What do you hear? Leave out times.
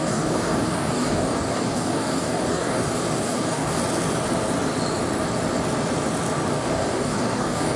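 Aerosol can of foaming coil cleaner spraying in a steady, continuous hiss onto a refrigeration condenser coil's fins.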